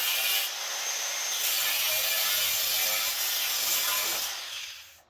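Handheld angle grinder cutting into steel, a steady harsh grinding noise that dies away about four and a half seconds in as the grinder comes off the work and winds down.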